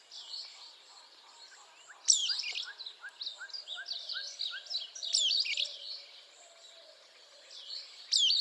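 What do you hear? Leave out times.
Sulphur-bellied flycatcher calling.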